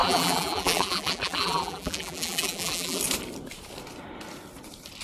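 Hands rummaging through a pile of costume jewelry: a crinkling rustle for about the first two seconds, then light clicks and clinks of beads and metal pieces, growing quieter near the end.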